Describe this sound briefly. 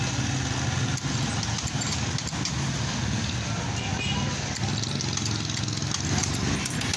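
Intermittent clunks and knocks of a hand-lever french fry cutter as raw potatoes are pressed through its blades, over a steady rumble of street traffic and engines.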